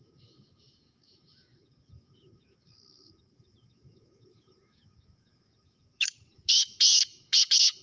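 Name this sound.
francolin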